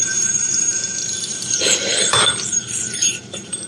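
A ball-bearing yoyo sleeping on its string, giving a steady high whine with several ringing tones that fade near the end. A single sharp click comes a little past halfway.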